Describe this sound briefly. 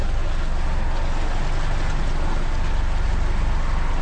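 Motor cruiser's Volvo Penta inboard engine running steadily under way, a deep even drone with the rush of water along the hull over it.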